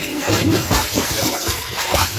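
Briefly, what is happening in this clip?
A dog splashing and paddling in pool water.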